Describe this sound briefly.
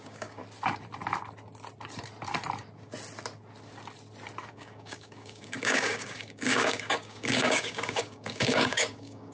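Chef's knife chopping through a head of romaine lettuce on a cutting mat.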